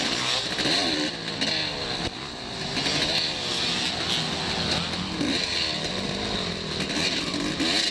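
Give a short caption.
Motocross bike engine revving hard and rising and falling in pitch as it runs up through the gears, heard from the bike's own camera with wind rushing over the microphone.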